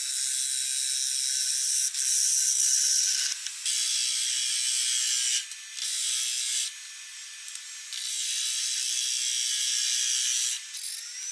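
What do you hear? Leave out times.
Hand-held turning tool cutting the face of a wood blank spinning on a lathe.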